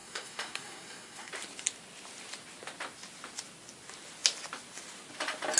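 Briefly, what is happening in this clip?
Gloved hands handling a toe and wrapping a strip around it: irregular soft clicks and rustles.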